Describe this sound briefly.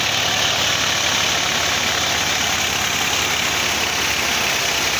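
Tractor-powered wheat thresher running at work: a loud, steady mechanical drone of the tractor engine under the rushing rattle of the threshing machine as it threshes wheat.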